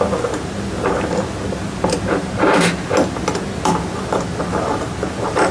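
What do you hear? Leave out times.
Irregular light metallic clicks and ticks as a T-handle hex key turns clamping bolts into a steel Modbore blade set, running them in until lightly snugged.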